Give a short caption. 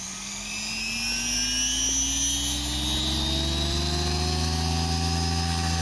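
XL Power Specter 520 radio-controlled helicopter spooling up its rotor.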